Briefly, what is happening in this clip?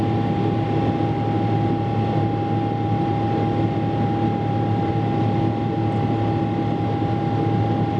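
Boeing 777-300 jet engine and airflow heard from inside the passenger cabin in flight: a loud, steady drone with a constant whine on top and a low hum beneath.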